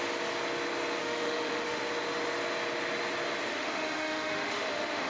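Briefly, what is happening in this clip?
XPE foam sheet extrusion line running: a loud, steady machine whir and hiss with several steady hums underneath.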